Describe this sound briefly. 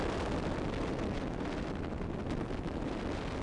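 Onboard sound of a Formula Monza 875 single-seater's small racing engine running hard at speed, mixed with wind buffeting on the microphone.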